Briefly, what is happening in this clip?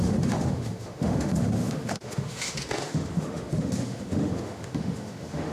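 Hoofbeats of a loose horse on the sand footing of an indoor arena, coming as dull thuds in groups as it passes.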